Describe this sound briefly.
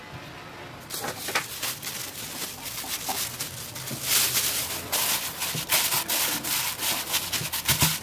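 Thin clear plastic sheet crinkling and rustling as it is handled and stretched over a bowl of dough.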